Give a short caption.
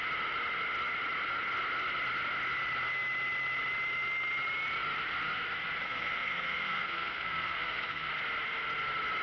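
Yamaha XJR motorcycle riding at road speed.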